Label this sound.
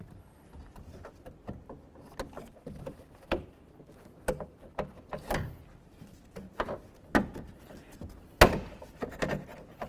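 drill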